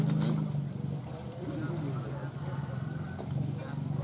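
A motor engine running steadily, its low drone loudest in the first second, with people talking over it.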